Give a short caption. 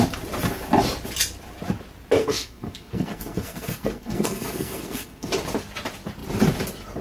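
A cardboard box being opened by hand.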